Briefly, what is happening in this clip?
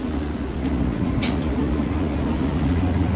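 Steady hum of a shawarma kitchen's extractor hood and gas broiler running, with a few sharp clicks of the knife as chicken is shaved off the vertical spit.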